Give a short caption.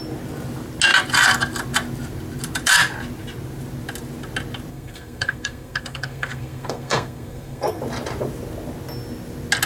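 Irregular metallic clicks and clinks of hand tools and small metal parts being handled and tapped, some in quick clusters with pauses between.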